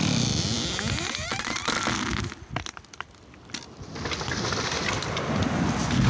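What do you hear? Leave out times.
Two-stroke chainsaw at full throttle cutting through the trunk of a large beech in the felling cut, its pitch dipping again and again as the chain bites harder.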